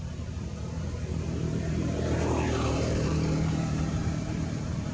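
Engine of a passing vehicle running steadily, growing louder to a peak about two and a half seconds in as it goes by, then easing off a little.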